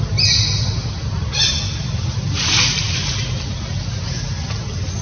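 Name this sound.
animal call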